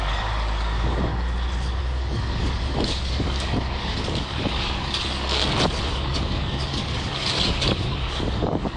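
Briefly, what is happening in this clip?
Diesel semi truck engine running, a steady low rumble, with gusts of wind buffeting the microphone.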